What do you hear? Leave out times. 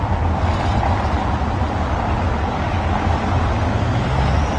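City street traffic: vehicles running and passing with a steady low rumble.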